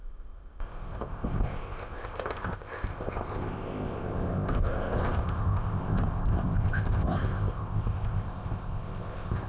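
Car driving, heard from inside the cabin: a steady low rumble of engine and tyres with frequent short knocks and rattles, starting abruptly about a second in.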